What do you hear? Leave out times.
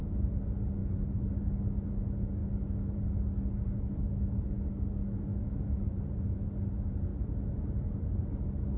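Container ship under way: a steady low rumble from its machinery with a constant droning hum.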